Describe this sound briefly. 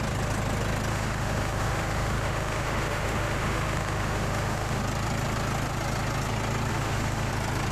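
Tractor diesel engine running steadily under way, heard close up from the driver's seat.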